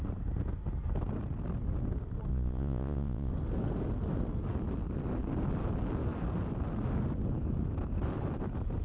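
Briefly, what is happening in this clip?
Loud wind rushing and buffeting over a body-worn camera's microphone as a jumper falls on a controlled-descent wire, steady throughout.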